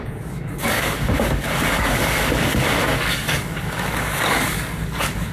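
Unpacking a cardboard shipping carton: shoeboxes being lifted out and stacked, and packing material rustling, with several light knocks of box on box.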